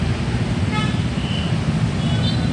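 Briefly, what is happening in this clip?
Dense street traffic, mostly motorcycles and scooters passing close by, with a continuous engine rumble.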